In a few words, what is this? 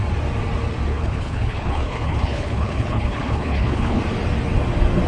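freight train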